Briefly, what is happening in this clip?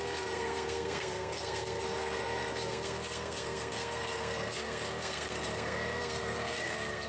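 Backpack brush cutter's small engine running at high speed, its pitch wavering as the cutting head swings through grass and weeds, with many short ticks and clicks.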